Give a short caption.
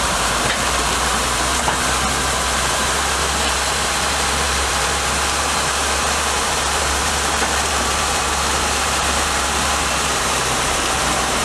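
Steam hissing from a 2 ft gauge steam locomotive.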